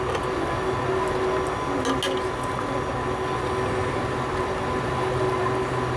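Chicken in a wet yogurt marinade being mixed by hand in a steel pot, with soft squelching and a few sharp clinks of glass bangles about two seconds in, over a steady hum.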